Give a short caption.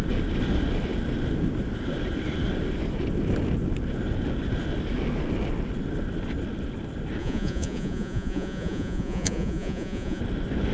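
Airflow buffeting the microphone of a pole-mounted action camera on a tandem paraglider in flight: a steady, fairly loud low rumble with no breaks.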